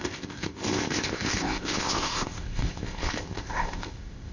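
Handling of unboxing packaging: a black money box is slid out of its white cardboard box, with quick scrapes, rustles and clicks of card and plastic. They stop about four seconds in.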